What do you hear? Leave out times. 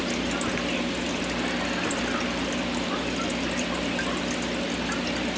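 Steady room noise: an even hiss with a faint low hum that does not change, with no distinct events.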